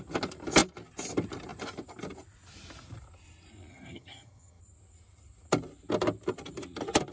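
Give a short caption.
Repeated sharp plastic clicks and knocks as the Toyota Tundra's cabin air filter access cover is pushed and worked into its slot behind the glovebox. It will not seat because it is being pushed too hard.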